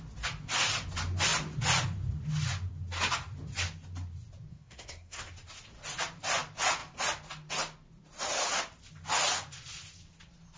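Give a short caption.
Steel notched trowel scraping thick tile mortar: scooping it out of a plastic bucket and combing it across the back of a large-format porcelain tile in repeated short strokes.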